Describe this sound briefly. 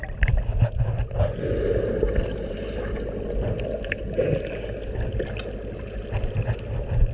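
Muffled water sloshing and gurgling, heard by a camera held underwater.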